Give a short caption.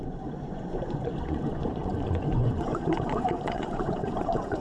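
Underwater sound picked up by a dive camera: gurgling, rushing water and bubble noise over a constant fine crackle.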